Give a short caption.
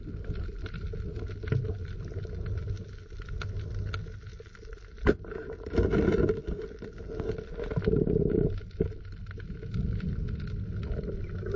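Underwater noise heard through a submerged action camera: water sloshing and rumbling against the housing as the diver swims.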